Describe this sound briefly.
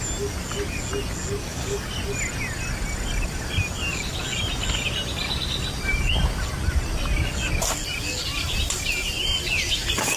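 Forest ambience: insects chirring steadily in a high pulsing pitch, with scattered bird calls.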